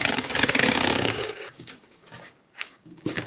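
Box cutter slicing through the packing tape along a cardboard box's seam: a continuous ripping rasp for about two seconds. Then quieter scrapes and taps as the cardboard flaps are handled open.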